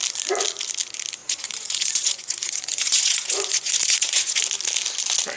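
A plastic wrapper and cardboard sleeve being worked off a cigar by hand: continuous, irregular crinkling and crackling with many sharp little clicks.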